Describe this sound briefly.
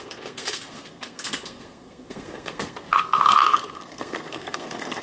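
Kitchen clatter as pecans and walnuts are tipped from measuring cups into a mixing bowl: light rattling and scattered clicks.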